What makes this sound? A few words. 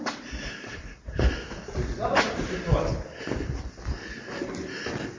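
waterfall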